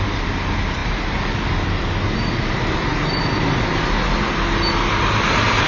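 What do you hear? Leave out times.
Street traffic: vehicle engines running with a steady low rumble.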